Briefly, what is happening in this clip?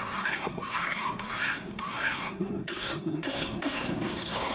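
Metal spoon stirring and scraping thick, wet chickpea curry in a stainless steel pot, with clinks against the pot's sides.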